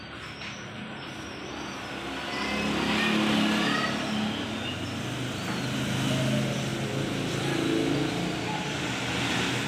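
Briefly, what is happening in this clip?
Motor vehicle engines passing on a nearby road.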